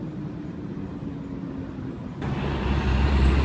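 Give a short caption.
Heavy trucks passing on a road.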